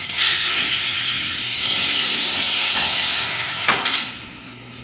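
Hot Wheels die-cast toy cars rolling down an orange plastic track, a steady rushing hiss, ending with a sharp clatter about four seconds in as they reach the end of the track.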